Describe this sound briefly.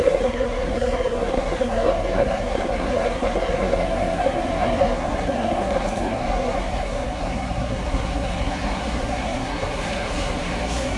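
Tokyo Metro Marunouchi Line 02 series subway train running, heard from inside a passenger car.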